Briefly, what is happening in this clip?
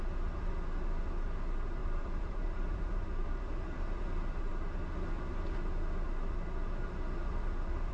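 Steady rumble of a double-decker bus driving, heard from inside on the upper deck: drivetrain and road noise with a heavy low end.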